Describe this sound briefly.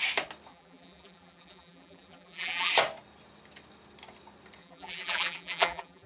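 Cordless drill with a Phillips bit driving in screws.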